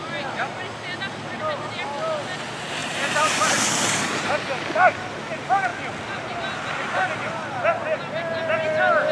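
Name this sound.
wind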